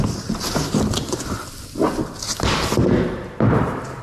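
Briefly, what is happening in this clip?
A BedRug truck-bed mat being unrolled and pressed flat on the floor by hand: irregular dull thumps and handling noise from the thick, squishy mat.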